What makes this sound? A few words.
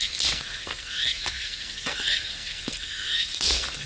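hand saw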